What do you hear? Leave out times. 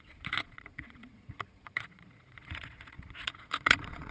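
Water noise heard through an underwater camera housing.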